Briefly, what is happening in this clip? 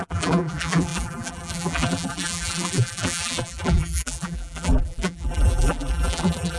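Handling knocks and plastic shopping-bag rustle as someone gets into a car.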